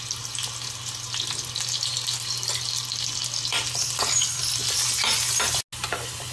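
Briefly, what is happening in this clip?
Potato wedges sizzling and crackling in hot oil in a pan, over a steady low hum.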